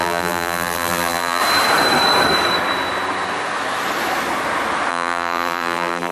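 Tram passing close by on curved track, its wheels squealing in a thin steady high whine that stops about two and a half seconds in. The rolling noise swells, then slowly fades as the tram moves away.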